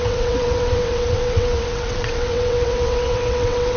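A steady, unwavering single-pitched tone in the mid range with a fainter overtone above it, holding level throughout, over a low background rumble.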